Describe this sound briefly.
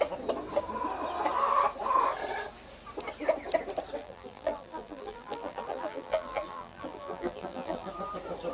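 Blue Australorp chickens clucking softly as they peck at greens.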